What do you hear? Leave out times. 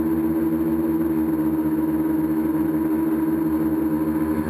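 Tricopter's three electric motors and propellers humming steadily, heard from the camera on board the craft.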